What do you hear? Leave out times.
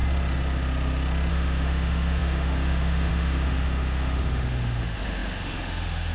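Denyo GE-550 portable generator's small Robin engine running.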